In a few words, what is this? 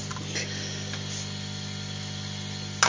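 pry tool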